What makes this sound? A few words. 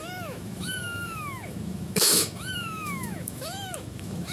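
kitten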